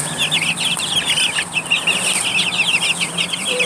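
A flock of young meat and layer chicks peeping without a break: a dense chorus of short, high, falling peeps from many birds at once.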